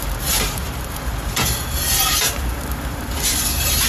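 Metal pizza peel scraping and tapping a few times against the hot stone floor of a Gozney Roccbox oven as it lifts the edge of the pizza, over a steady low rumble.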